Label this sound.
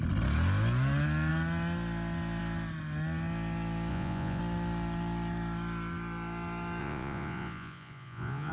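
brush cutter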